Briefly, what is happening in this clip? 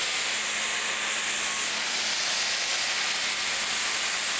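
Steady garage-area background noise.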